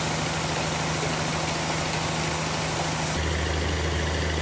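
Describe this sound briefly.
Sawmill band saw machinery running steadily: a constant low hum with a steady tone above it under an even mechanical noise.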